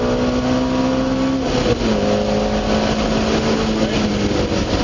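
Car engine under hard acceleration, heard from inside the cabin over wind and road noise. Its pitch climbs, drops in a step about two seconds in as it shifts up a gear, then holds as it keeps pulling.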